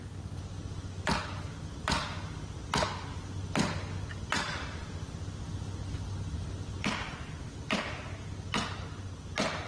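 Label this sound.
hammering wedges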